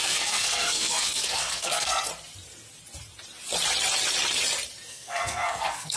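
Coconut milk being wrung by hand from grated coconut in a cotton towel, pouring and splashing into a steel basin. This is the second pressing, made with added hot and cold water. The splashing comes in spurts as the cloth is twisted and lets up for a moment about two and a half seconds in.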